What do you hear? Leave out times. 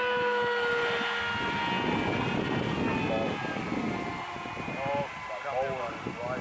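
Electric motor and propeller of a radio-controlled foam airplane whining as it flies overhead.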